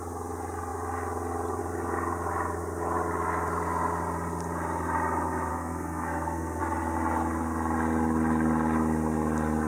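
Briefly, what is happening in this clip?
An airplane engine droning overhead, a steady hum whose pitch shifts a little a few times as it passes.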